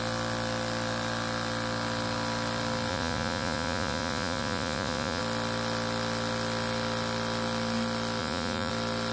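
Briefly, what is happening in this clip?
Tuxing water-cooled high-pressure PCP air compressor running steadily at an even pitch as it pumps up a small air tank from empty.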